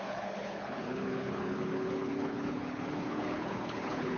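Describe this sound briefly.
A 2010 Chevrolet 2500 HD pickup's 6.0-litre Vortec V8 pulling under acceleration at freeway speed, heard from inside the cab.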